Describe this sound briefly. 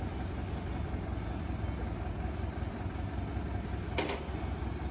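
New Holland 5630 tractor's diesel engine idling steadily while its hydraulic jacks fold and unfold the side wings of a 19-tine cultivator. Three sharp metal knocks come as the wings stop.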